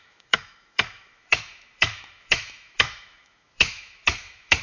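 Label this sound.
axe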